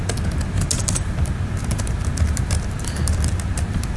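Typing on a computer keyboard: irregular, scattered keystrokes, the loudest cluster about a second in.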